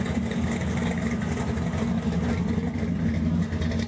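Engines of hot rods and muscle cars idling and rumbling as they roll past slowly in a line, a steady deep exhaust note.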